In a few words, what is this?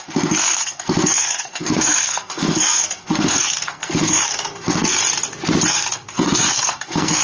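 chainsaw recoil starter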